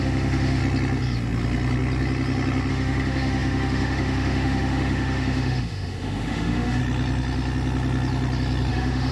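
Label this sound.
diesel engine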